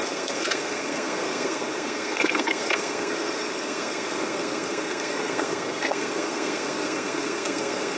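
Light metallic clicks and a short clatter of wire hangers and small anodized parts being handled and hooked over the rim of a pot, loudest about two to two and a half seconds in, with a few faint ticks later, over a low steady hiss.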